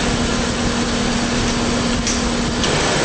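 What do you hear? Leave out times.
Steady factory machinery noise from a colour steel-sheet printing line: a constant hum under a thin, high, steady whine.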